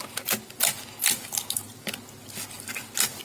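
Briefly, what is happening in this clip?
Slime being pressed and kneaded by hand: first about a dozen separate crisp crackles from a layered avalanche slime.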